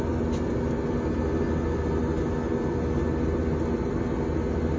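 Airliner cabin noise in flight: the underwing jet engine's steady drone and rushing air, with a low rumble and a few constant tones under it.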